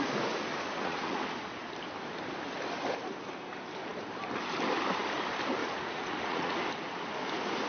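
Sea water sloshing and splashing right against a camera dipping in and out of the surface in shallow water: a loud, continuous rush that swells near the start and again about halfway through.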